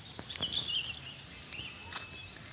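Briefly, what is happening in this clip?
Outdoor village morning ambience: birds chirping in short scattered bursts over a steady high-pitched insect drone.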